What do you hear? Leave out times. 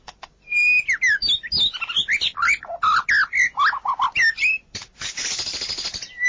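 White-rumped shama singing nonstop: a varied run of loud, clear whistled phrases that glide up and down, mixed with fast harsh chattering notes and only brief pauses.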